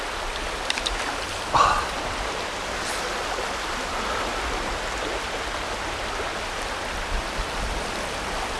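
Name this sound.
river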